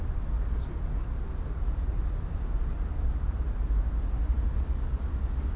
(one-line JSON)
{"title": "river ship Haimatland, islands tail, Mitte, Berlin, Germany - land, water", "date": "2015-09-02 14:01:00", "description": "spoken words, wind, streets and river traffic, swifts close to the water surface\nSonopoetic paths Berlin", "latitude": "52.51", "longitude": "13.41", "altitude": "32", "timezone": "Europe/Berlin"}